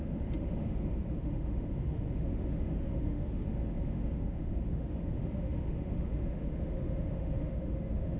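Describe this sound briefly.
Steady cabin noise of an Airbus A321neo on approach: a low rush of airflow and engine drone from its Pratt & Whitney PW1100G geared turbofans.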